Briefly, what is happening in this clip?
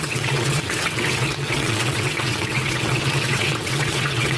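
Boneless milkfish (bangus) frying in a pan of hot oil: a loud, steady sizzle with a low hum underneath.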